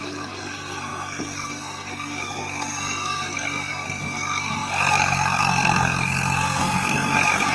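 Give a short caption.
Swaraj 744 FE tractor's three-cylinder diesel engine running steadily as it pulls through a flooded, muddy field.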